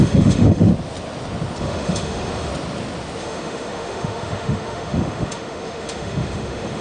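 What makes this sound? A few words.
wind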